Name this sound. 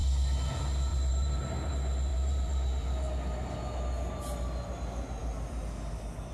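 diesel locomotive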